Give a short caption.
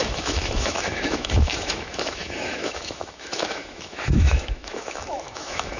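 Footsteps walking through dry grass and forest litter, an irregular run of soft crunching steps.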